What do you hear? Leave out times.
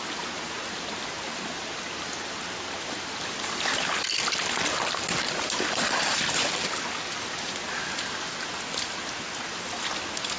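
Small mountain brook running over rocks: a steady, even rush of water. A few short, sharper bursts of noise break in.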